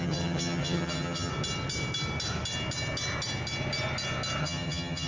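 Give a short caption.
Metra commuter train pulling away, its bilevel cars rumbling past on the rails and fading as they recede.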